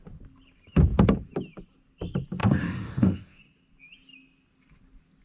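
Small birds chirping again and again, broken by two loud bursts of knocking and rustling, about a second and about two seconds in.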